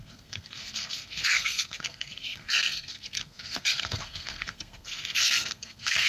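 Paper pages of a thick hardcover comics book being leafed through by hand: about four brief rustling swishes as the pages turn, with light ticks of fingers on paper between them.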